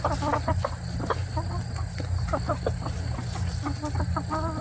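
A flock of cheonggye (green-egg-laying) chickens clucking while foraging in grass: many short, overlapping clucks, busiest in the first second and with a quick run of notes near the end, over a steady low rumble.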